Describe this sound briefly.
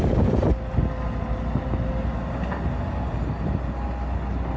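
Caterpillar hydraulic excavator's diesel engine running steadily while it digs.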